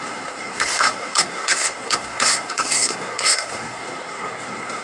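Metal spoon clicking against a plate while eating: a run of about a dozen sharp clicks over two and a half seconds, starting about a second in.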